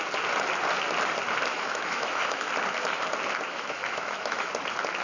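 Audience applauding, many hands clapping together, growing a little quieter near the end.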